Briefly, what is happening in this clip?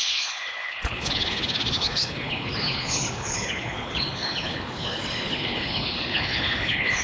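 Several small birds chirping and twittering.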